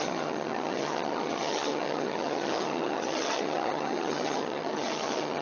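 Large broad-bladed hand saw ripping lengthwise through a big log: steady rasping strokes of the teeth cutting wood, a little under two a second.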